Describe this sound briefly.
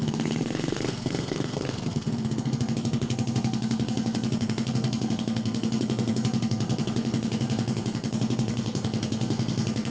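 Briggs & Stratton 5 hp single-cylinder four-stroke engine cold-started with its recoil pull cord: three short pulls that don't catch.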